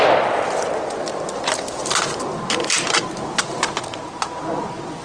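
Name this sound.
rifle shot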